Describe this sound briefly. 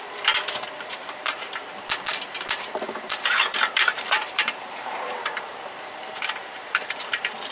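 Wooden frame pieces knocking and clicking against each other and the table saw's metal top as they are handled and fitted together, in sharp single knocks and quick clusters.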